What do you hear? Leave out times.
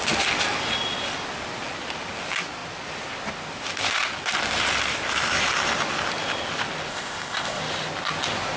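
Handling noise from fingers working a gold ball chain along a glue line on paper: a handful of sharp clicks and taps.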